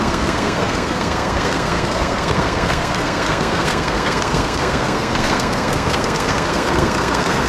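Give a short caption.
Steady rushing noise of river water, with the light scuffs of footsteps on the wet, leaf-covered trail.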